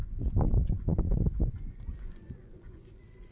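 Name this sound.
duck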